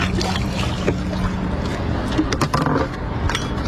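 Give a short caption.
Small boat's motor running low and steady on an aluminium boat, with water sounds and scattered sharp knocks against the hull.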